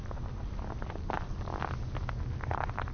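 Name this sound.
snow and ice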